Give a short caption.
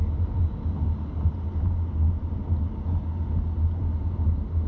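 Car cabin noise.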